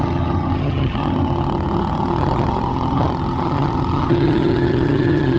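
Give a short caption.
Motorcycle engine of a sidecar tricycle running steadily under way. Its pitch changes in steps a few times.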